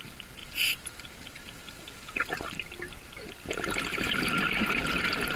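Scuba diver breathing through a regulator, heard underwater. A steady hiss stops just after the start and briefly returns about half a second in. From about three and a half seconds in, exhaled bubbles gurgle and crackle to the end.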